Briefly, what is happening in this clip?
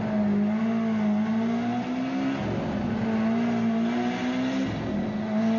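Lamborghini Aventador LP700-4's V12 engine through an Fi Exhaust valved catback with quad tips.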